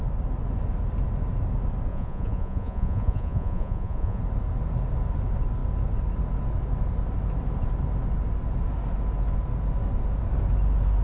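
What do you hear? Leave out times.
MAN TGX semi truck's diesel engine and road noise while driving.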